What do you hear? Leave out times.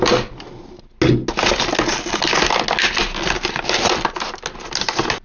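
Toy packaging being handled and opened by hand: a few sharp clicks.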